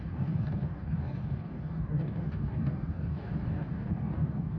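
Steady low drone of a bus's engine and tyres on the road, heard from inside the passenger cabin while the bus drives along.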